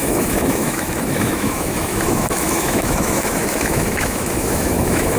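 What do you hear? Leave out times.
Wind buffeting the camera microphone and the tyres of a hardtail mountain bike rolling over loose dirt on a fast descent, with occasional clicks and rattles from the bike.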